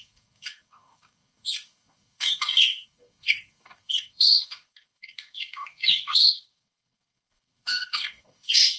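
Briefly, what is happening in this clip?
Pet budgerigars chattering and warbling in clusters of quick chirps, broken by short pauses, with a few louder, sharper calls.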